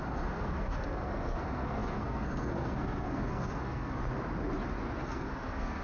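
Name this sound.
road traffic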